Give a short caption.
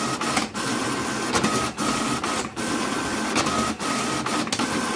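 Printer running through a print job, a steady mechanical whir of its feed and print mechanism.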